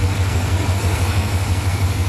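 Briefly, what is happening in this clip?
Engine idling steadily, heard from inside the stationary vehicle, with heavy rain hissing outside.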